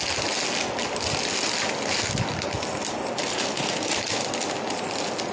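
Soft rustling and crinkling with many small, quick clicks as jewellery pieces and their packaging are handled.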